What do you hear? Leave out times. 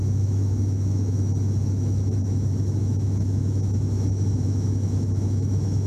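Cabin drone of an ATR 72 airliner's turboprop engines and propellers in flight, heard from a window seat.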